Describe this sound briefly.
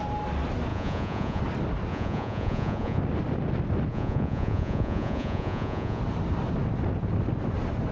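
Hurricane-force wind blowing hard and steadily, buffeting the microphone.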